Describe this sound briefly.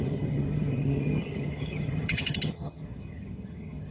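Hill blue flycatcher (tledekan gunung) singing.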